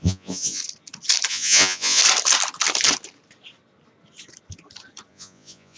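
Foil wrapper of a baseball card pack being torn open and crinkled, in a dense run of rustling from about one to three seconds in, followed by a few faint ticks of cards being handled.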